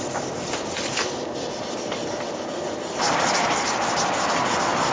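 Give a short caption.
Sandpaper on a block rubbing back and forth along a metal knife blank in quick, repeated rasping strokes.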